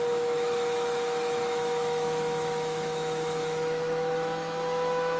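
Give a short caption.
DeWalt 735 thickness planer and shop vac running with a steady whine.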